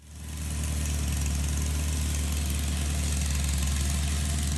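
Small gas engine of a vibratory plate compactor running steadily as the plate works over gravel, with a strong low hum; it fades in over the first second.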